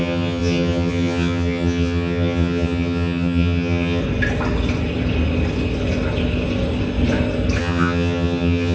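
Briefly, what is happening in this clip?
Reef aquarium running: a faint, steady low hum from its equipment, with scattered drips and small splashes of water.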